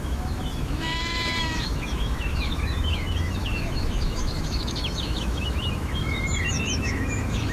radevormwald, am sportplatz: schafweide - the city, the country & me: sheep-run
birds and sheep
the city, the country & me: may 8, 2011
Radevormwald, Germany, 8 May 2011, ~19:00